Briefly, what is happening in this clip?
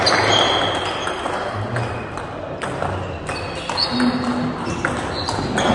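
Table tennis rallies: the ball pings and clicks off bats and table in quick exchanges, echoing in a large sports hall.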